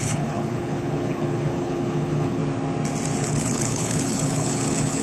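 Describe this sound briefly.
Electric arc welding.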